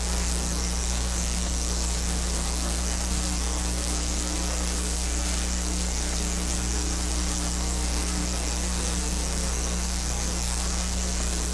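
Steady low electrical hum with hiss and a faint high-pitched whine, unchanging throughout; no other sound stands out.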